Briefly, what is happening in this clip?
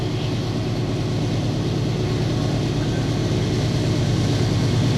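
A consist of three diesel-electric locomotives hauling an iron-ore train, engines running with a steady drone that grows steadily louder as the train approaches.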